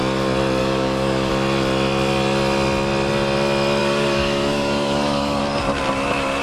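Motorcycle engine running at a steady speed, its hum holding one even pitch.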